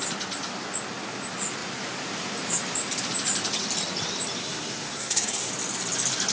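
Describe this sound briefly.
Dark-eyed juncos giving faint, high chip calls.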